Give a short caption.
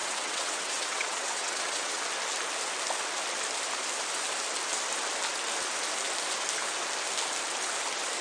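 Heavy rain falling steadily: an even hiss of countless drops that keeps up without a break.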